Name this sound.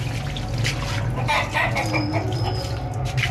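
chicken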